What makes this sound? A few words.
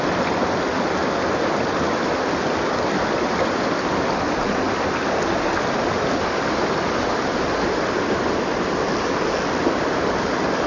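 river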